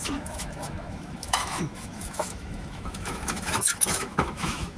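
A rusted sheet-metal chimney tray scraping and clattering against roof tiles as it is worked loose and pulled out, in a run of irregular scrapes and knocks.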